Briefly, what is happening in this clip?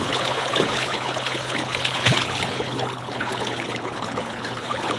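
River current rushing and splashing along the side of a boat, with a few sharper splashes as a hooked steelhead thrashes at the surface alongside.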